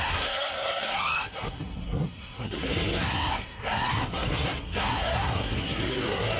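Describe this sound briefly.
Onboard raw audio of a 5-inch FPV quadcopter's 2207 brushless motors and propellers: a loud whine that keeps rising and falling in pitch as the throttle changes, with wind rush over the camera.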